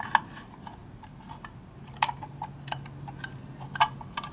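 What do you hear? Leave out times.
Irregular small metallic clicks and taps of hands and tools handling the small parts of a Harley-Davidson Knucklehead's breaker-point ignition timer during reassembly, with a few sharper knocks among them.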